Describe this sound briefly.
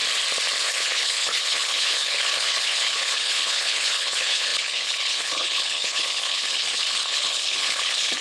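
Cubes of beef searing in a Dutch oven: a steady, even frying sizzle. The meat is fried a small batch at a time so it browns rather than stews.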